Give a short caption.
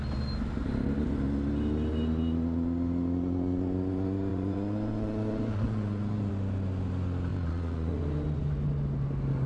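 Sport motorcycle engine heard from the bike while riding, its note rising and falling several times as the rider opens and closes the throttle through traffic, over steady wind and wet-road noise.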